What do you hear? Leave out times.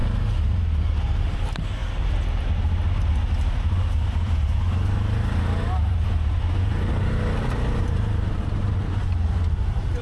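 Auto-rickshaw (tuk-tuk) running through traffic, heard from inside its open passenger cabin: a steady, heavy low rumble of its small engine and the road, with wind on the microphone.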